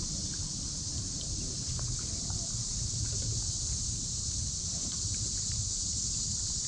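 Summer-evening insect chorus, mostly crickets, keeping up a steady high-pitched trill with no break, with a few faint ticks over it.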